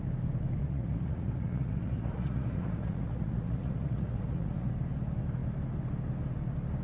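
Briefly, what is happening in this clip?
Steady low drone of a passing offshore supply vessel's diesel engines, with a faint wash of harbour air noise over it.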